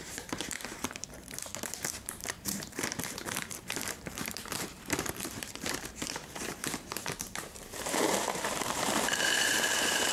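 Plastic cereal bag crinkling and crackling as it is handled and cut open with scissors, with many sharp clicks. About eight seconds in this gives way to a louder, steady rush of Nesquik Duo chocolate cereal balls pouring out of the bag into a glass dish of milk.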